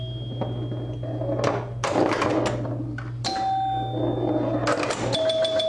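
1974 Bally Champ electromechanical pinball machine in play: its scoring chimes ring about three times, each tone lasting around a second. Under them run quick clicks and clacks of relays, stepper units and solenoids, over a steady electrical hum.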